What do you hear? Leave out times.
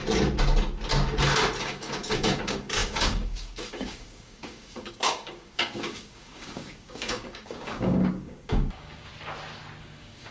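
Doors being opened and shut by hand.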